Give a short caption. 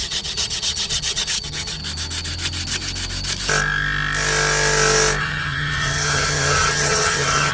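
A handheld rotary tool with a small wire brush scouring rust off a metal coffee-grinder part.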